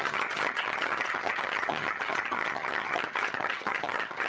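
Audience applauding, a dense patter of hand claps that starts suddenly and keeps an even level.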